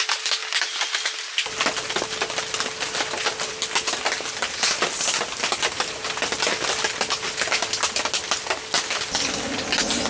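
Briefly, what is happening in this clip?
Rain pattering on tent fabric: a dense, irregular patter of sharp drop taps.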